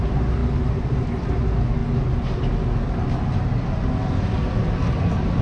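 Steady low rumble of street traffic and running vehicle engines.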